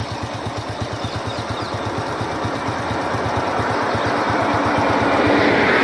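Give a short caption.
A motor vehicle engine idling close by, with a steady low throb, while road traffic passes.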